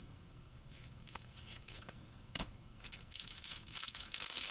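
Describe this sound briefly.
A foil hockey card pack torn open.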